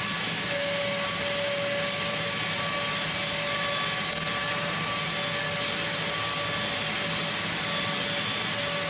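Shop vacuum running steadily with a constant whine, its hose worked over the freshly sanded lathe body to pick up sanding dust.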